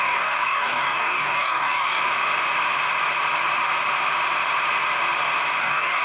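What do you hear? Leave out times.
Heat gun running on its cool setting, a steady blowing hiss of fan and air that does not change, directed at the engine's cooling-flap thermostat.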